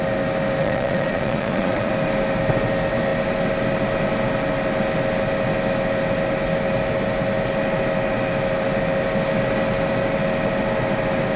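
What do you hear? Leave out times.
Helicopter running steadily: an even engine rush with several high whining tones held at one pitch, unchanging throughout.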